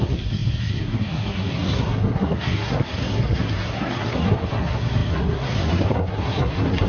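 Strong wind buffeting the microphone as a storm jib flaps loose while its halyard is hauled up by hand, with a few sharp cracks and rattles from the sail and rigging.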